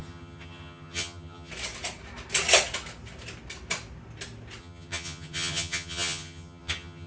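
Scattered kitchen clatter and rustling of things being handled, with one louder knock about two and a half seconds in and a run of rustles near the end, over a faint low steady hum.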